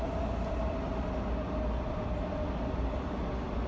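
Steady low rumbling noise, the kind heard riding in a moving vehicle, with a faint steady whine above it that fades after the first couple of seconds.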